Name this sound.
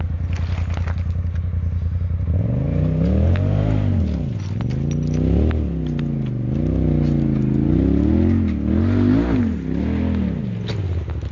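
side-by-side engine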